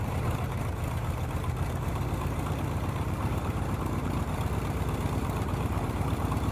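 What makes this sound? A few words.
aircraft engine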